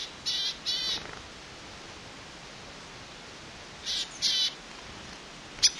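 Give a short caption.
A crow-family bird calls in repeated runs of rapid, harsh notes, a handful of notes per run, with short pauses between runs.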